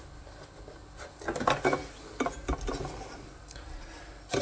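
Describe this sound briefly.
Hand rubbing and scraping on a freshly set wall tile and its adhesive.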